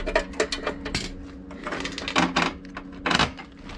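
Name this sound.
angle grinder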